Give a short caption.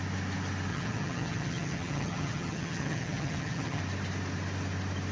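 Sperry New Holland rice combine harvester's diesel engine running steadily at constant speed.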